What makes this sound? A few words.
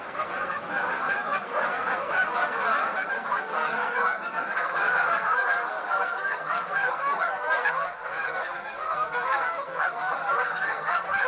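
goose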